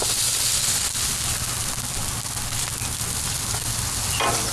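Thick ribeye steaks sizzling on a grill over hot coals, with scattered small pops and crackles and one brief louder noise about four and a half seconds in.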